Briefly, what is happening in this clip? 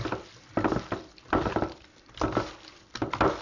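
Gloved hands squishing and turning raw chicken breast fillets in an oily spice marinade in a baking tray.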